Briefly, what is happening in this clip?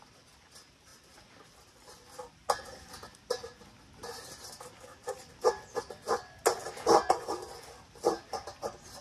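German Shepherd puppy eating chicken from a stainless steel bowl: irregular bursts of chewing and licking with sharp clicks, separated by quieter pauses.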